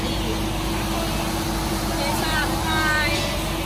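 A moored motor yacht's engine running steadily at idle: a constant low rumble with a steady hum, with faint voices over it.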